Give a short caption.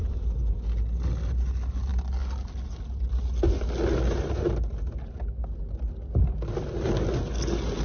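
Rustling, scraping and clattering of things being handled, with scattered sharp knocks, over a steady low rumble.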